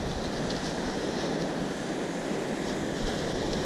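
Surf washing onto a sandy beach, with wind rumbling on the microphone and a faint click about three seconds in.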